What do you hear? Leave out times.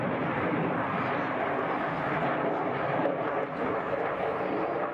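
Eurofighter Typhoon T1 jet in flight overhead: the loud, steady rushing roar of its twin Eurojet EJ200 turbofan engines.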